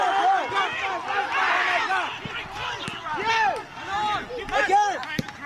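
Several voices shouting and calling out, overlapping, with two brief sharp knocks, one midway and one near the end.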